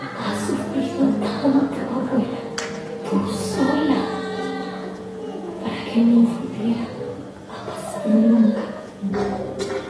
Bolulla - Province d'Alicante - Espagne
Cinéma en plein air
Ambiance 2
ZOOM F3 + AKG 451B
Comunitat Valenciana, España